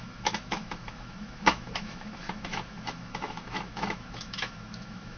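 Irregular small clicks and taps of hands handling wire harnesses and connectors on a monitor's mainboard, with one sharper click near the start and another about one and a half seconds in, over a steady low hum.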